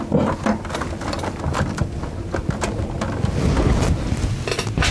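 Scattered clicks and knocks of hands handling equipment off camera, a few in the first second and a quick cluster of sharper clicks near the end.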